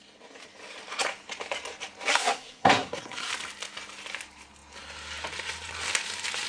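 Thin plastic of a deflated inflatable ring toss game crinkling and rustling as it is handled and unfolded, with louder crackles about two, three and almost three seconds in.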